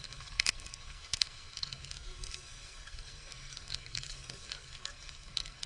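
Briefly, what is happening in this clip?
Wind and rain crackling against the camera on the bow of a moving water taxi in choppy water, full of sharp ticks, over a low steady rumble.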